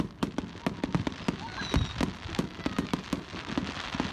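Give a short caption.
Fireworks display: a rapid barrage of bangs from bursting aerial shells.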